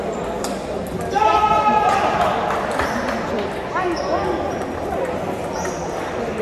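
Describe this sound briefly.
Table tennis ball clicking back and forth between bats and table in a rally, echoing in a large hall.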